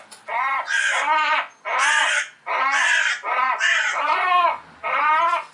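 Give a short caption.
Hooded crow giving harsh distress caws, about a dozen in quick succession, while a hawk grips it in its talons.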